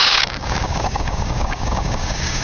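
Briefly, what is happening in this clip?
Wind buffeting the microphone and water rushing past a motor-driven sportfishing boat under way.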